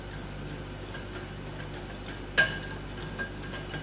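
Wire whisk stirring dry flour mix in a ceramic mixing bowl: quiet stirring with two sharp clinks of the whisk against the bowl, one about two-thirds of the way through and one at the end.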